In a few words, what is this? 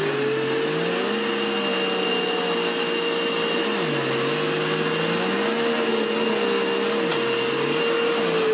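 vacuum cleaner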